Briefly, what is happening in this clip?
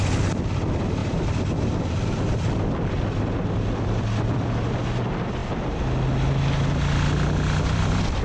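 Motorcycle engine running as the bike gathers speed.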